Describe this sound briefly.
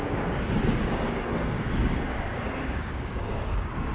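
A passing train's steady rumble, slowly fading.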